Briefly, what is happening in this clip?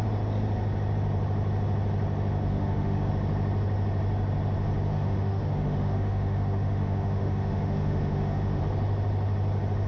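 Piper Warrior II's four-cylinder Lycoming O-320 engine and propeller droning steadily, heard from inside the cockpit on final approach.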